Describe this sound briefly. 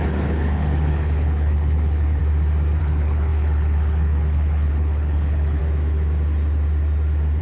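Passenger train rolling slowly along a station platform, heard from on board.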